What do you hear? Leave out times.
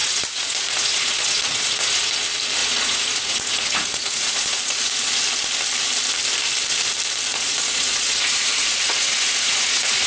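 Thinly sliced pork hitting hot oil in a frying pan and sizzling.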